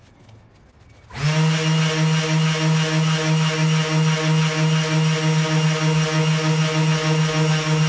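Electric random orbital sander running against a wooden block: a steady motor hum with a slight pulse and a gritty sanding hiss. It comes in suddenly about one and a half seconds in and cuts off abruptly near the end.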